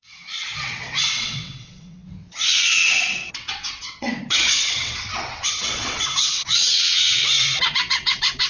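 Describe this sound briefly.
Fennec fox screaming: loud, shrill calls in repeated bursts, some broken into rapid chattering pulses, with several abrupt changes between calls.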